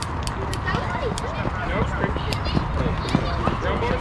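Distant, overlapping chatter and calls of children and adults around a youth baseball field, with scattered sharp light clicks.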